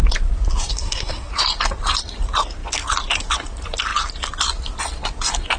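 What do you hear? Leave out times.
A person biting and crunching crisp spice-coated food sticks and chewing them close to a lapel microphone, a dense, irregular run of crackling bites.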